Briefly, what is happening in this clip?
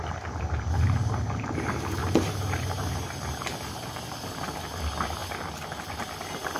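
Pangasius catfish curry broth boiling in a wok: a steady, dense bubbling with a fine crackle.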